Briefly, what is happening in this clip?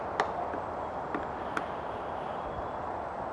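Female pileated woodpecker pecking at a dead black walnut tree.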